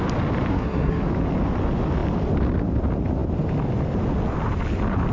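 Wind rushing over a GoPro's microphone on a fast downhill mountain-bike run, with the low rumble of the bike over rough dirt trail and a few small knocks and rattles.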